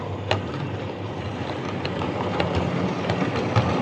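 OO gauge model goods train of wagons and vans rolling over model track behind a Heljan Class 17 diesel locomotive, a steady running rumble that grows a little louder. Sharp clicks come at irregular intervals as wheels cross rail joints and points.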